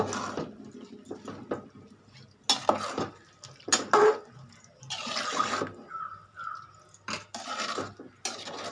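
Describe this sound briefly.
Slotted metal spoon stirring rice through boiling water in an aluminium pot: irregular strokes of sloshing liquid and scraping, with sharp clinks of the spoon against the pot.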